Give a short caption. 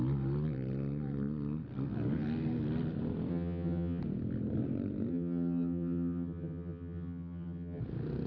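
Motocross bike engines revving hard, their pitch rising and falling over and over as the riders open the throttle and shift.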